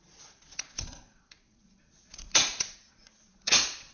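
A few sharp knocks and clicks on a hard surface in a small room, two of them much louder, one past halfway and one near the end.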